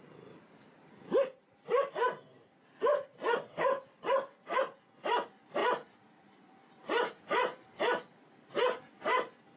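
A dog barking: about sixteen sharp barks in quick runs, starting about a second in, with a short pause a little past halfway.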